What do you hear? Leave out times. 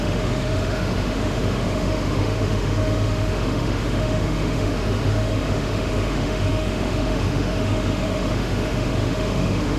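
Steady mechanical hum with a constant mid-pitched whine from the pond's aerators running and churning the water.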